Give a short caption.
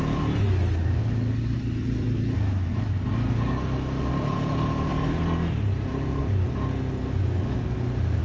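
ATV engines running while riding, the nearest one's pitch stepping up and down with the throttle, along with an on-and-off higher whine.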